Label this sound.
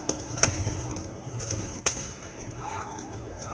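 weapon strikes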